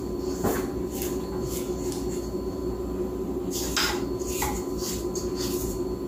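Spatula scraping around the sides of a stainless steel mixing bowl, with a few soft knocks against the bowl, the loudest about three and a half seconds in, over a low steady hum.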